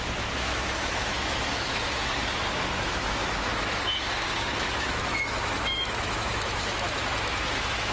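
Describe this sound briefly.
Street traffic: a steady wash of cars and engines passing on a multi-lane road.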